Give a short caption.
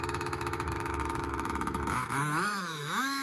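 Enforcer Stingray RC hydroplane's small combustion engine running loud and steady at the dock.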